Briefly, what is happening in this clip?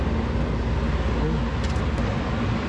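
Steady, loud drone of running machinery with a constant low hum, unbroken throughout.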